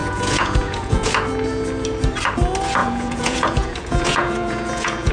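Chef's knife slicing an onion on a wooden cutting board: a steady series of knocks as the blade cuts through and hits the board, about one every three-quarters of a second.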